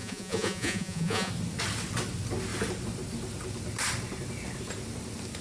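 Light clicks and taps of kitchen items being handled while spices go into mashed potatoes, with two sharper knocks, one about a second in and one about four seconds in, over a low steady hum.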